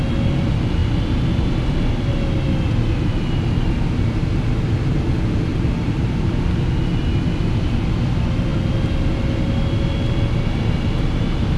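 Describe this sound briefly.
Cabin noise inside a Boeing 777-200 with Pratt & Whitney PW4000 engines: a steady low rumble of engines and airflow, with faint engine tones that slowly rise and fall.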